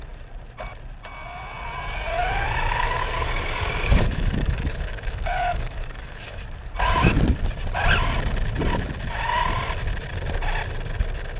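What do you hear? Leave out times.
Electric motor and gear drivetrain of a 9115 RC monster truck whining, the pitch rising and falling again and again as the throttle is worked in bursts, over a low rumble of the tyres on rough ground.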